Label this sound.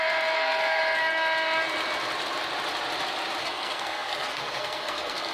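model train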